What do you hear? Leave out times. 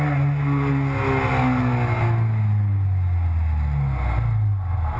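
Italika RT 650's V-twin engine idling.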